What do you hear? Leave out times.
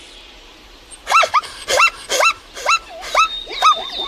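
Plains zebra calling.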